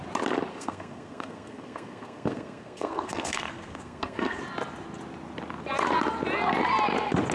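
Tennis ball hits on a hard court: sharp pops of the ball coming off racket strings and bouncing, several at irregular spacing. Voices talk in the background, loudest in the last two seconds.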